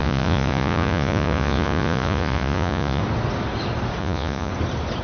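Steady low rumble of city traffic on a street.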